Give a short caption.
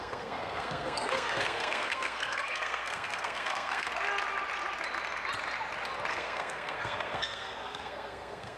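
Gym game sound at a high school basketball game: spectators and players calling out in overlapping voices, with the ball bouncing on the hardwood court.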